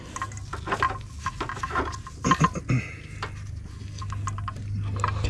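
An ABS control module being worked onto the metal hydraulic unit by hand, giving scattered light clicks, taps and scrapes of the plastic housing against metal, with a louder low thud near the end.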